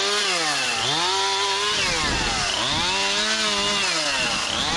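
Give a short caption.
Two-stroke petrol chainsaw revving up and dropping back several times.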